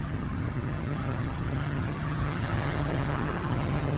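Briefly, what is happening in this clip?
Street traffic: motor vehicles running and passing, a steady rumble that swells and fades a few times.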